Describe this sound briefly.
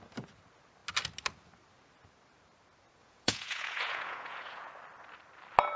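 A few light clicks.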